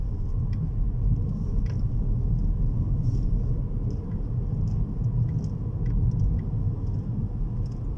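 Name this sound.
car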